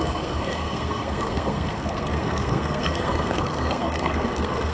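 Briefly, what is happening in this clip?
Underwater ambience heard through a dive camera's housing: a steady, muffled rush of water with faint scattered clicks.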